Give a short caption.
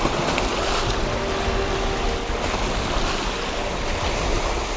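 Small waves washing and splashing against the rocks of a jetty, with wind buffeting the microphone.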